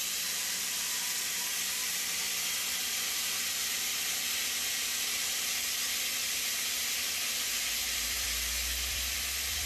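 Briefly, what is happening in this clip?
Mazak Integrex 100-IV ST CNC turn-mill lathe running under power, with a steady hiss and a low hum.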